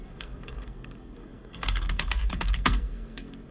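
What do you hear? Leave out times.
Keystrokes on a computer keyboard.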